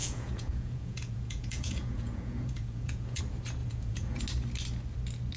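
Scattered light clicks and ticks of small metal charging-handle parts being handled, and an L-shaped key being fitted to loosen the unit's bolts, over a steady low hum.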